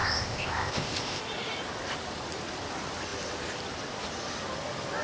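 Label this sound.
bird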